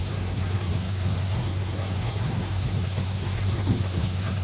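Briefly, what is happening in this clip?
Paneer cubes deep-frying in a basket fryer: hot oil sizzling over a steady low hum, with a few short louder bursts.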